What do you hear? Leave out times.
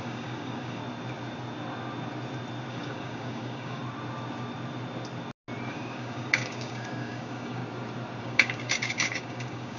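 Iced-drink preparation at a cafe counter: espresso poured from small steel pitchers into cups of milk and ice, and milk and green tea powder going into a blender jar, over a steady low hum.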